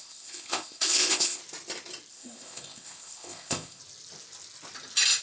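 Crockery and kitchen utensils clattering and scraping in a few short bursts, with a sharp knock a little past the middle, as plates are handled.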